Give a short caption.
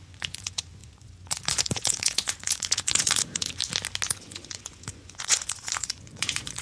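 Clear plastic wrapper on a bar of soap crinkled and rubbed between the fingers close to the microphone.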